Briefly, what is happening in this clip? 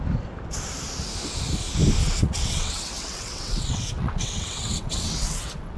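Aerosol spray paint can hissing in a run of strokes as a black outline is sprayed. The hiss stops and starts again many times with brief pauses.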